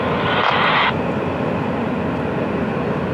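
Long double-stack intermodal freight train rolling past with a steady rumble of wheels on rail, and a brief louder hiss about half a second in.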